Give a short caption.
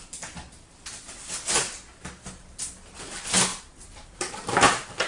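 Sealed trading-card box and foil packs being handled and opened.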